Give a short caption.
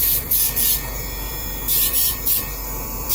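A battery pet nail grinder runs with a faint steady hum. Its spinning bit touches a puppy's claws in several short, hissy scratching bursts.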